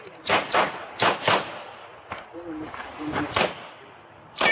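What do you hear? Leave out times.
Handgun shots.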